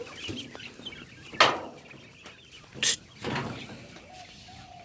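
A flock of young quail chirping and peeping constantly, with three louder brushing noises, about one and a half seconds in and twice around three seconds in.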